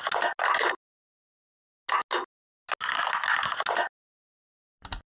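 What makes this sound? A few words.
keyboard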